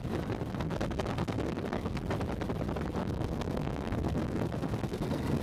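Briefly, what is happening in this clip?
UH-1 Huey helicopter in steady flight, heard from inside its open-doored cabin: constant engine and rotor noise mixed with wind rushing over the microphone.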